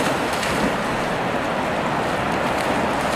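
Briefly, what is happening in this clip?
Steady rushing of surf and wind at the shore, with dogs splashing through the shallow water now and then.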